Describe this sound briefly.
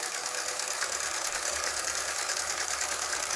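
Sewing machine running at a steady speed while free-motion quilting, stitching in long runs and stopping briefly a few times.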